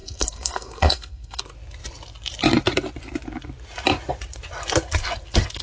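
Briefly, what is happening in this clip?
Freshly mixed glue-and-activator slime being pulled and kneaded by hand out of a plastic container, making sticky squishing with irregular sharp pops and clicks.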